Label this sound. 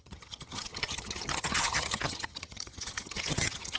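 packaging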